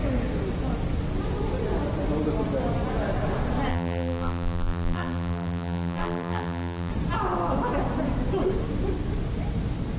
Ascolto il tuo cuore, città, I listen to your heart, city. Several chapters **SCROLL DOWN FOR ALL RECORDINGS** - Early Saturday night with laughing students in the time of COVID19 Soundscape
"Early Saturday night with laughing students in the time of COVID19" Soundscape
Chapter CXXXVIII of Ascolto il tuo cuore, città. I listen to your heart, city
Saturday, October 31st 2020. Fixed position on an internal terrace at San Salvario district Turin.
Start at 00:37 a.m. end at 00:53 a.m. duration of recording 16’00”
Torino, Piemonte, Italia